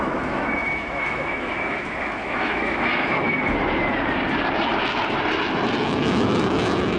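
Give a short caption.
Jet roar of a Sukhoi Su-27 in display flight, its twin AL-31F afterburning turbofans swelling and fading as it manoeuvres.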